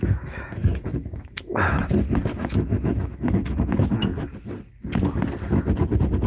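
Close-miked chewing of a mouthful of food, with many small wet clicks and smacks, in two long runs with a brief pause about four and a half seconds in.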